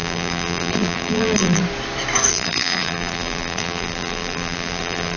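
A metal fork clinking against a white ceramic bowl a few times, about one and a half to three seconds in, over a steady background hum.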